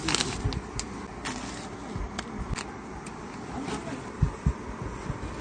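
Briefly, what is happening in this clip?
Irregular sharp clicks and a few light knocks over a steady low background hiss, as of small objects being handled.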